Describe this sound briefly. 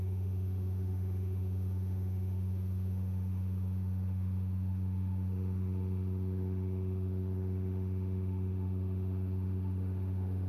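Seaplane propeller engines droning steadily in the passenger cabin while the aircraft climbs away after takeoff: a deep, even hum with higher steady tones above it.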